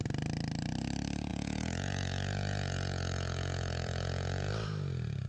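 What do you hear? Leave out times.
Kawasaki KLX pit bike's single-cylinder four-stroke engine revving up.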